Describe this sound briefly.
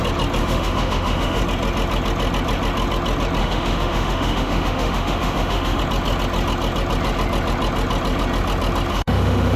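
Farm tractor engine running steadily at low speed, heard from the driver's seat, with a strong low hum and an even firing beat.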